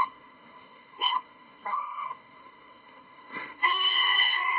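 Grey-and-white kitten mewing: a few short high-pitched mews, one rising in pitch, then one long, steady mew about four seconds in.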